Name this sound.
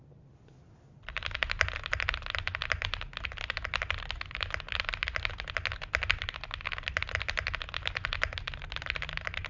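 mechanical keyboard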